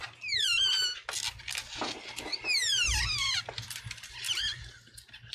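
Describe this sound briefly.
Adhesive tape squealing as it is pulled out from under a laptop LCD panel: three drawn-out squeals, each falling in pitch, with small clicks between them.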